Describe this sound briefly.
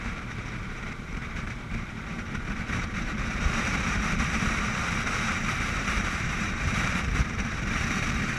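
A 40-foot speedboat running at speed.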